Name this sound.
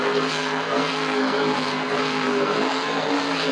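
monster truck engine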